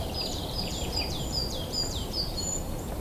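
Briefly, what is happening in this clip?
Nature ambience.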